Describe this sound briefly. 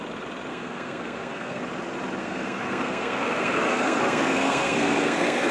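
A Tata goods truck driving past close by.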